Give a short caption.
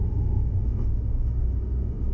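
Road and engine noise inside a moving Honda N-VAN kei van: a steady low rumble.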